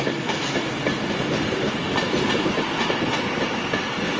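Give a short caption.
Avanti West Coast Class 390 Pendolino electric train running past the platform: a loud rumble and clatter of wheels on rail.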